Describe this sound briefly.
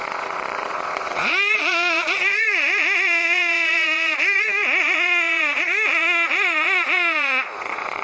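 Large long-bar chainsaw running at high revs as it cuts through a giant tree trunk, its engine pitch wavering up and down under load, with short breaks.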